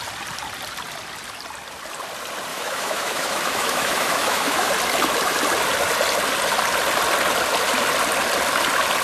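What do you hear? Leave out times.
Bohunický stream, swollen by heavy rain, rushing and splashing over rocks.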